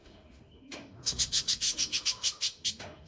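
Budgerigars making a rapid run of sharp, noisy pulses, about nine a second, starting about a second in, with another short burst near the end.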